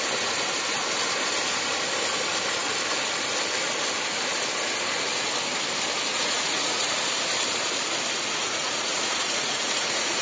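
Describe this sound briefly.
Heavy rain and floodwater rushing down a swollen stream: a loud, steady rushing noise.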